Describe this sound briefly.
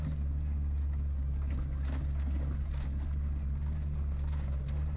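Suzuki Jimny 4x4 driving off-road: a steady low engine and drivetrain drone whose pitch rises and falls a little, with frequent knocks and rattles from the rough track.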